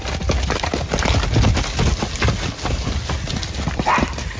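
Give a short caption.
Horses' hooves thudding as they run past on soft ground.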